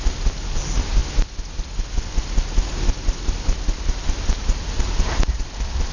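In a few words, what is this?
rumble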